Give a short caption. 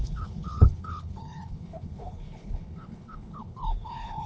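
Standard Schnauzer whimpering: a string of high, thin whines, several drawn out and falling slightly in pitch.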